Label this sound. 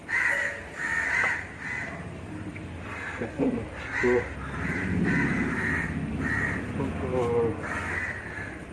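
crow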